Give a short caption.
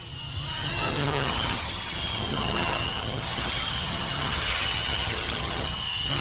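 FlyWing FW450 V3 electric RC helicopter flying overhead. Its motor and rotor give a steady high whine whose pitch wavers slightly as it manoeuvres, over a low rumble.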